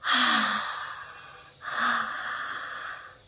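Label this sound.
breathing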